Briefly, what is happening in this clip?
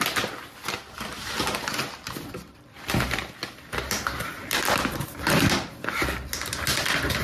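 A cardboard box being unpacked by hand: cardboard flaps and a plastic granola packet rustle and crinkle amid rapid clicks and knocks.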